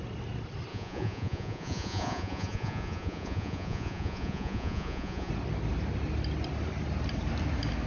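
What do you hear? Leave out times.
Steady low outdoor rumble.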